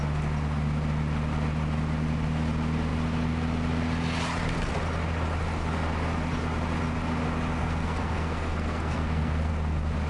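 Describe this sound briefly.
Car engine and road noise heard from inside the moving car's cabin.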